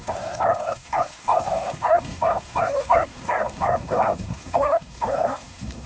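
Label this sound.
beagle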